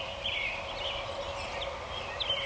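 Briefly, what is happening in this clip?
Several songbirds singing and chirping at once in a sunrise chorus: quick runs of high notes sweeping downward.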